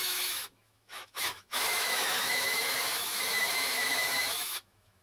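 Cordless drill driving a hole saw into a wooden cabinet face. A short burst comes first, then two brief starts, then about three seconds of steady cutting that stops shortly before the end.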